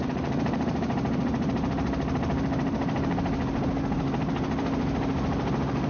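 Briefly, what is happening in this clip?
Light helicopter's engine and rotor running steadily, heard from inside the cockpit, with an even low hum through the approach to the landing pad and touchdown.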